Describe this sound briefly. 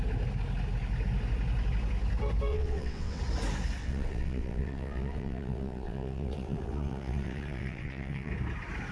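Engine and road noise of a trotro minibus, heard from inside its cabin while it drives.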